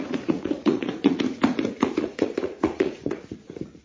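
A rapid, irregular series of light taps or clicks, several a second, fading out near the end.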